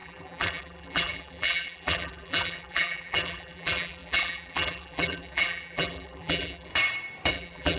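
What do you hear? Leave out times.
Blacksmiths' hammers striking hot iron on an anvil in a steady rhythm.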